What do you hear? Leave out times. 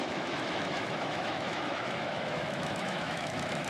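Formation of BAE Hawk T1 jets flying past, their engines making a steady rush of jet noise.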